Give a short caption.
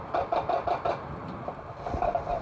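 Fried rice being stirred and worked in a nonstick skillet with a silicone spatula.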